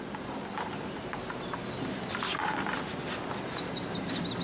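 Small plastic clicks and taps as a Funko Pop vinyl figure on its plastic stand is handled and set down on a desk, with one sharper knock about halfway through. A bird faintly chirps a quick run of repeated high notes over the last second and a half.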